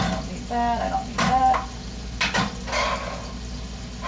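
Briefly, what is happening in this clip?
Ground-beef patties sizzling quietly in a nonstick frying pan. Over the sizzle come several sharp clatters and short ringing clinks of kitchen items being handled and set down.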